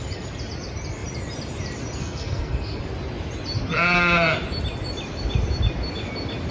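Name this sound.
sheep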